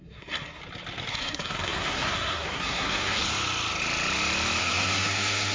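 Plate compactor's small air-cooled gasoline engine revving up from a low idle, its pitch sweeping down and up as the throttle is worked, then settling into a steady high-speed run about four and a half seconds in.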